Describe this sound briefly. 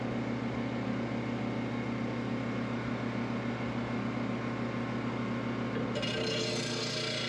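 Mower blade grinder's wheel spinning with a steady motor hum.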